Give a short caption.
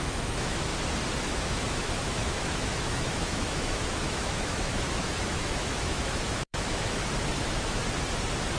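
Pink noise test signal for checking left and right speaker channels.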